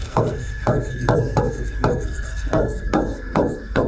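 A pen tapping and knocking on the glass of an interactive touchscreen board while handwriting: about ten irregular taps, with a faint steady high whine and a low hum underneath.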